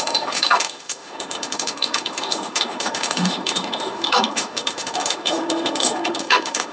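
Metal spoon scraping and clinking faintly against a small glass jar as wet sand is scooped out and dropped into another glass jar, a steady run of small clicks with a sharper clink about four seconds in.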